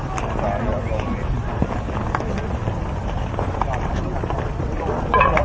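Distant voices of players and spectators calling and chatting around a baseball field, over a steady low rumble of outdoor air. A louder call comes near the end.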